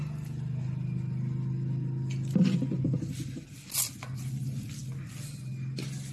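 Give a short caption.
Hands working a dry, crumbly mix of maize flour and grated radish on a steel plate.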